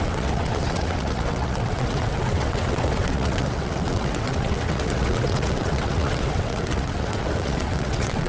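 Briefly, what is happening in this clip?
Hundreds of pigeons cooing together in a dense, steady chorus, with scattered short clicks and flutters throughout.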